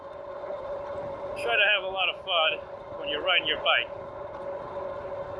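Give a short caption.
A RadMini e-bike's geared rear hub motor whines steadily while riding, over tyre and wind noise.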